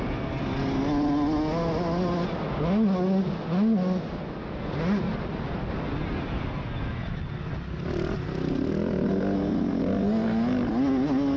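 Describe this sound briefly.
Motocross dirt bike engine under hard riding, its pitch climbing and dropping over and over as the throttle is opened and shut.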